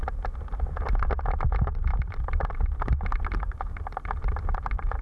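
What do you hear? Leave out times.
Mountain bike riding fast down a rough dirt trail: tyres on dirt and a dense, irregular rattle and clatter of the bike over bumps, with heavy wind rumble on the microphone.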